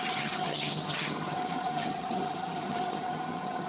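A wet string mop is lifted out of a bucket of water and set down on a wooden floor, with water splashing and dripping in a few short bursts over the first second or so before it goes quieter. A faint steady hum runs underneath.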